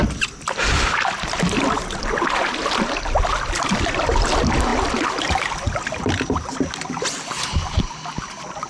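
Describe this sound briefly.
Kayak paddling: water splashing, dripping and sloshing against the hull in two spells, full of small clicks and knocks.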